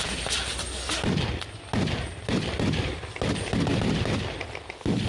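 Firecrackers going off: about eight sharp bangs at irregular intervals, starting about half a second in, each trailing off in a short low rumble.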